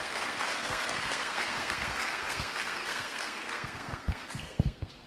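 Audience applauding, the clapping dying away over the last second or two, with a few soft thumps near the end.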